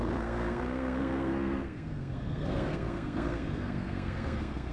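2023 KTM 250 SX-F's four-stroke single-cylinder engine revving under load. The pitch climbs, drops sharply about two seconds in, then dips and rises again before holding fairly steady.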